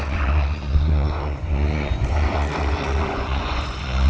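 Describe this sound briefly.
Wind buffeting the microphone in an uneven low rumble, with a faint, thin, steady high whine behind it.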